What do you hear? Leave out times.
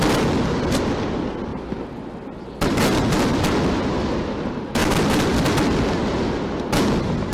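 Fireworks display: aerial shells launching and bursting in a rapid, continuous barrage of loud bangs and booms, one burst running into the next.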